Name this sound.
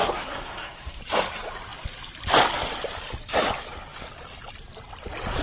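water splash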